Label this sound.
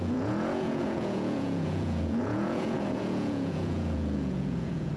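car engine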